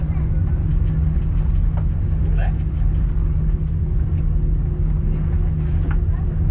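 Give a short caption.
Airbus A340-300 cabin noise while taxiing: a steady low drone from the four CFM56 engines at idle.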